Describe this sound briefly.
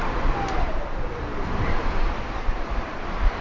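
Steady low vehicle rumble with road traffic noise, including heavy trucks.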